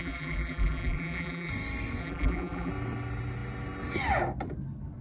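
Electric lid-lift motor of a Hike Crew RV roof vent running with a steady whine as it closes the vent lid. About four seconds in the whine drops quickly in pitch and stops with a click as the lid seats shut.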